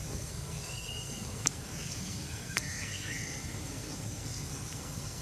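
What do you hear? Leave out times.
Forest roadside ambience: a steady low rumble under a steady high insect hiss.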